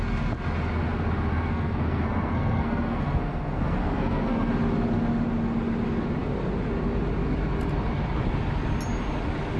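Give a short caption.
CLAAS Axion 930 tractor's diesel engine running steadily under load, its note shifting up and down a little as engine speed changes.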